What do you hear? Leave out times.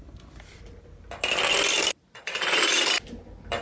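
Wooden domino planks toppling one after another in a long chain on a hard floor, making a rapid, dense clatter of wood on wood.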